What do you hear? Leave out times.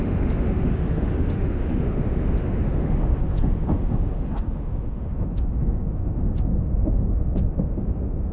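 Deep, steady rumble of a glacier's calving face collapsing, huge blocks of ice breaking apart and falling.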